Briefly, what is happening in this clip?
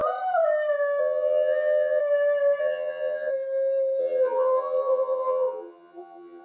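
Alaskan Malamute howling, set off by an ambulance siren. There are two long howls.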